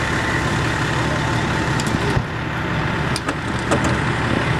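Fire department pickup truck's engine idling: a steady low rumble with a faint steady whine above it, and a few sharp clicks in the middle.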